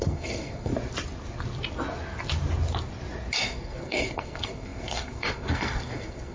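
Close-miked chewing and wet mouth smacks of a person eating curry-soaked rice by hand, a string of short irregular clicks and smacks, the loudest about three and a half seconds in as a handful goes into the mouth.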